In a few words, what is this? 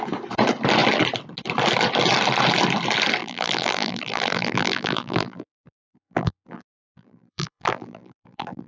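snack bag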